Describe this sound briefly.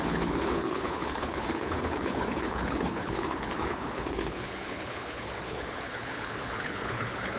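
JEP O-gauge tinplate 2-B-2 electric locomotive running on tinplate track.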